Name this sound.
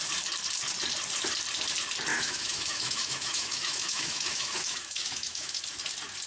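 running water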